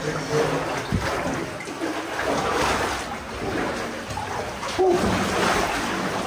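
Water splashing and sloshing around the legs of a person wading through a flooded mine passage, uneven and step by step, with a short sound from a voice about four and a half seconds in.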